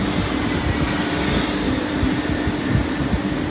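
Steady low mechanical hum over an uneven low rumble, with a faint even hiss higher up.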